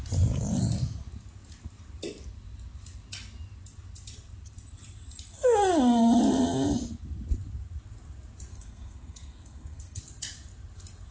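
Bulldog whining and grumbling to be let up onto the couch: one long moan that falls in pitch in the middle, and a shorter, fainter one near the end.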